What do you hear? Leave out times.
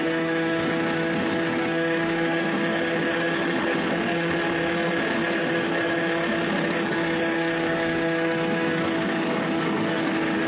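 Tuned 50cc two-stroke moped engine, built with a Top Perf cast-iron kit, a 21 mm Dell'Orto PHBG carburettor and a homemade expansion exhaust, running hard at steady high revs.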